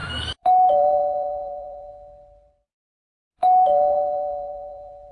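Two-note ding-dong doorbell chime, a higher note then a lower one, sounding twice about three seconds apart. Each chime rings out and fades over about two seconds.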